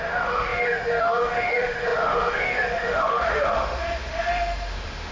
Dikkaldırım Mahallesi, Büklüm Cd., Osmangazi/Bursa, Turkey - Watermelon seller
Watermelon seller, dog barking
19 July, 12:26